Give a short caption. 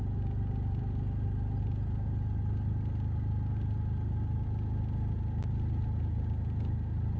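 Tuktuk's small engine running steadily under way, heard from the driver's seat along with road noise.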